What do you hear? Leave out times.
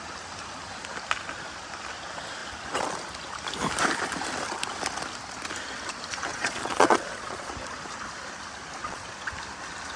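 Shallow river water running and gurgling.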